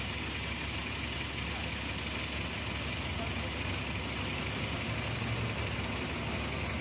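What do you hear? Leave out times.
Diesel engines of double-decker buses running at a roadside stop, with steady, loud street traffic noise as a KMB Volvo B9TL double-decker arrives and pulls in.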